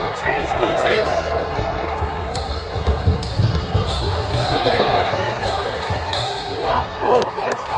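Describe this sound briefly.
Basketball game sounds in a gymnasium: a ball bouncing on the hardwood court, sneakers squeaking in short chirps, and voices from players and spectators, all echoing in the large hall.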